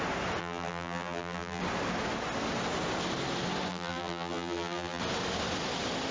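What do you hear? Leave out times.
Steady loud rushing noise of a rubber-tyred Metromover people-mover train running on its elevated guideway.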